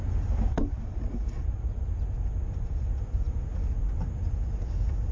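A single sharp plastic knock about a second in as the new brake fluid reservoir is set onto the master cylinder, over a steady low rumble.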